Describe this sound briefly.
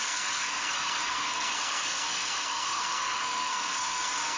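Workshop machinery running steadily.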